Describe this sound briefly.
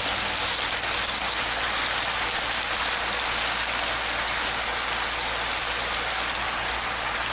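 Chicken thigh pieces and sliced sweet potato frying in olive oil in a frying pan: a steady sizzle with occasional small pops.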